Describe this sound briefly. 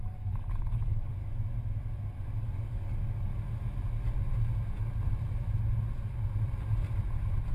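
Mercedes-Benz C280 heard from inside the cabin at track speed: steady engine drone with tyre and road rumble.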